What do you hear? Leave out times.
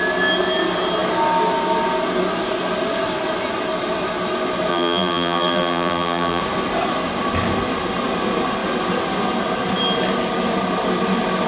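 Railway turntable turning with a steam locomotive aboard: a steady mechanical running sound with several held whining tones.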